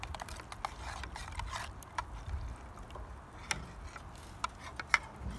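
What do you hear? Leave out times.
Metal spoon stirring a drink in an enamel camp mug, clinking against the sides in many quick, irregular taps.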